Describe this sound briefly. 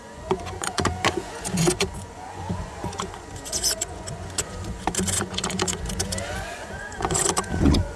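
Cordless drill driving pocket screws into wooden rails in short runs, mixed with knocks from a red mallet tapping the rails into place.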